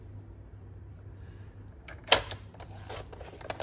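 Sliding-blade paper trimmer cutting a strip of patterned paper: a sharp click a little past halfway, then a quick run of clicks and ticks as the blade runs through.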